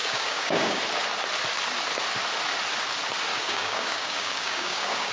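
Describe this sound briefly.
A steady wash of water noise, like rain or running water.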